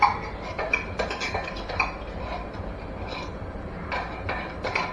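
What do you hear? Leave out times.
A seasoning container shaken and worked over a pan, giving many light, irregular clicks and rattles.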